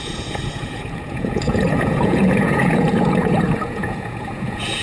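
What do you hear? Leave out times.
Underwater scuba breathing through a regulator.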